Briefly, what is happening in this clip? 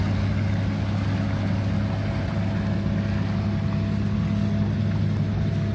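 Hitachi UH083 long-arm excavator's diesel engine running steadily.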